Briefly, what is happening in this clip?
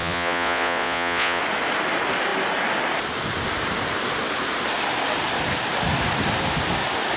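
Muddy storm runoff rushing steadily over rocks in a ravine, a continuous noisy rush of water.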